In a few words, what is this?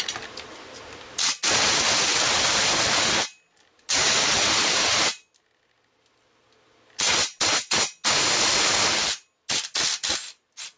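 spray can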